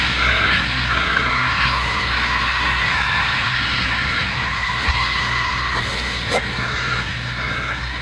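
Radio-control variometer telemetry tones over a steady hiss: short evenly repeated beeps, then for several seconds a single held tone that slowly sags in pitch and rises again, then beeps again. The tones track the glider's climb and sink.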